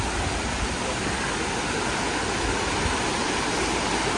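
Shallow mountain stream running over a rocky bed: a steady, even rush of water.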